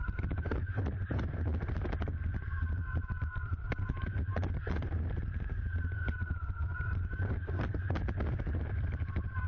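Slalom water ski carving through choppy water, heard from a camera mounted on the ski. There is a heavy rumble, with frequent sharp slaps as the chop hits the ski, over a steady whine that wavers slightly in pitch.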